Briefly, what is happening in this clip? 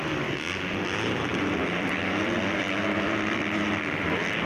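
Distant 250cc four-stroke motocross bikes running on the track, a droning engine note that rises and falls slightly with the throttle.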